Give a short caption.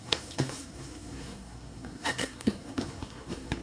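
Cardboard box being handled: it scrapes and taps as it is turned over.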